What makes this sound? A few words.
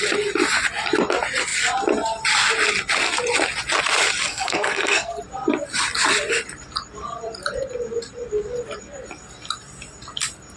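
slate pencil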